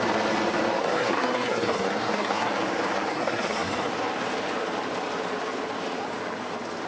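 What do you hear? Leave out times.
Large five-bladed helicopter flying past with its rotors and engines running steadily.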